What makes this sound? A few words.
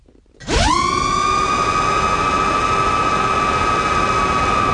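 quadcopter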